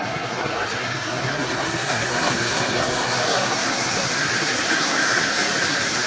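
N-scale model Sounder commuter train running past on the layout track: a steady rolling noise of small wheels and motor that grows louder about two seconds in as the train nears.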